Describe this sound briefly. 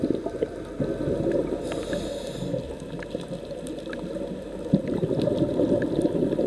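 Scuba diver breathing through a regulator underwater: several long bubbling exhalations, each with a brief hissing inhalation between them.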